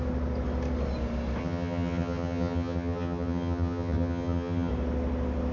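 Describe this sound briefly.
Compact crawler excavator's diesel engine running steadily while the boom and bucket dig, its hum and whine stepping slightly up and down in pitch now and then as the hydraulics are worked.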